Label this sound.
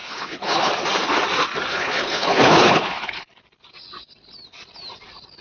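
tent fabric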